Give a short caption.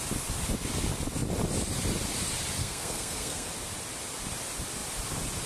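Waterfall plunging onto rocks close by, a steady rushing roar of falling water, with gusts of wind buffeting the microphone.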